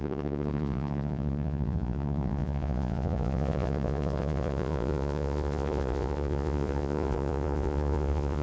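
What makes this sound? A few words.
helicopter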